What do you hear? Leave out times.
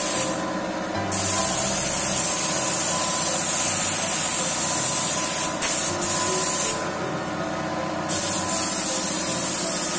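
Compressed-air paint spray gun hissing as paint is sprayed onto a car bonnet. The hiss stops and restarts several times as the trigger is released.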